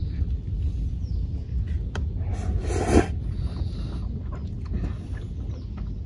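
A person slurps instant yakisoba noodles once, about two seconds in, a short slurp that grows louder before it stops. A low rumble runs underneath.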